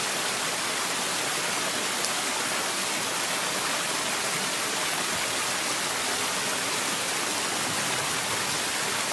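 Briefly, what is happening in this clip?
Steady rushing of a garden stream cascading over rocks.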